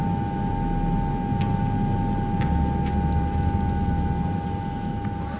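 Steady low rumble with a constant whining tone held above it, a sustained drone like engine noise, with a few faint ticks; the whine fades out near the end.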